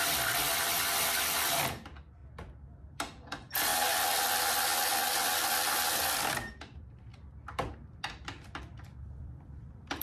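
A hand-held power tool runs in two bursts of about three seconds each, then short clicks and knocks of parts being handled.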